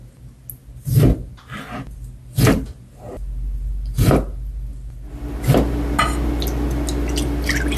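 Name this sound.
water drip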